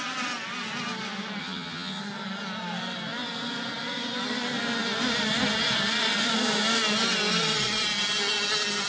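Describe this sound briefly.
Two-stroke RC racing boat engines buzzing at high revs, several boats at once, swelling and fading as they race past, loudest in three long stretches.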